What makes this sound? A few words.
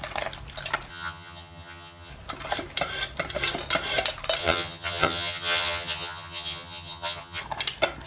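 dog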